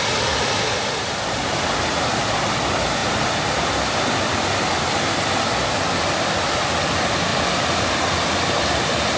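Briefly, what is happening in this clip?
Giessbach waterfall rushing.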